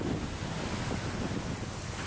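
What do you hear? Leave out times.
Wind buffeting the camera microphone: a steady rushing noise with a low rumble that swells and eases in gusts.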